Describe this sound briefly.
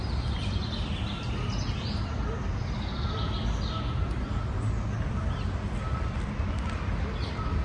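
Street ambience: a steady low rumble with birds chirping on and off over it.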